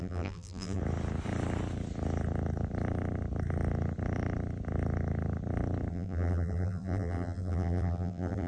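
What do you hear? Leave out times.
A half–Maine Coon tortoiseshell kitten purring steadily and rhythmically, close to the microphone.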